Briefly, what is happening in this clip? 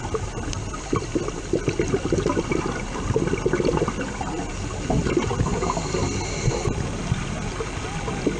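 Underwater noise on a scuba dive.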